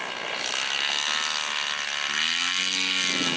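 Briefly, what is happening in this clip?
Yeager Sachs 61cc two-stroke gas engine of a one-third scale RC Taylorcraft running at about a quarter to a third throttle as the plane rolls across the grass.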